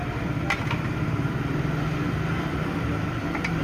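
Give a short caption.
Spinach and moong dal pakodas deep-frying in a large iron kadai of hot oil: a steady sizzle over the low roar of the gas burner beneath. Now and then the perforated metal ladle clicks against the pan.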